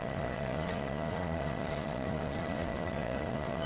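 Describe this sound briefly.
London Underground train at a platform.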